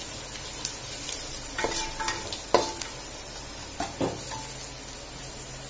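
Sliced onions frying in oil in a nonstick pot over low heat, sizzling steadily while a wooden spoon stirs them, knocking against the pan several times. The onions are still pale, not yet browned.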